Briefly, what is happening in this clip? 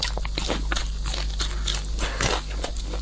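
Close-miked eating of crispy fried vegetable pancakes.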